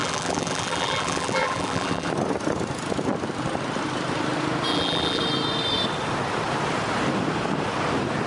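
Dense motorbike and car traffic: engines running under a steady rush of road noise, with a few short horn beeps about a second in, one horn held for about a second midway, and another short beep near the end.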